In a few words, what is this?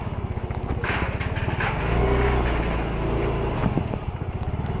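motorcycle engine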